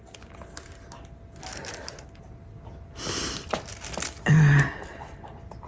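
Crinkling and rustling handling noises with small clicks, in short bursts, and a brief low voice-like sound about four seconds in.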